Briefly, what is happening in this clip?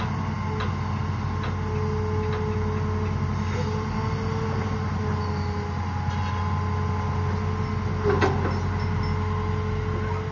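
Hitachi crawler excavator's diesel engine running steadily under load while it digs.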